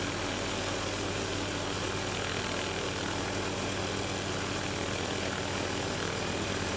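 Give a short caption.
MD 500-series light helicopter hovering close by: steady rotor thump and turbine noise, unchanging in pitch and level.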